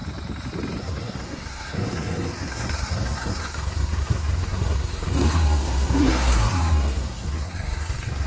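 2008 BMW R1200GS's boxer-twin engine idling with a deep, steady rumble, revved up and back down around the middle. The engine sound cuts off near the end.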